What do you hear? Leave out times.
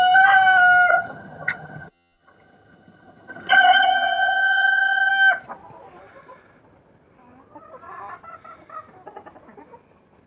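Zagorsk Salmon rooster crowing.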